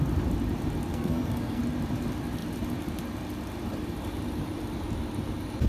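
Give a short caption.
Passenger train running on the track: a steady low rumble that slowly fades.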